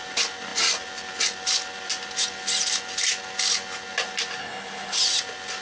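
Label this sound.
drill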